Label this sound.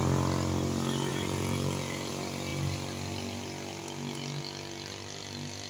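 engine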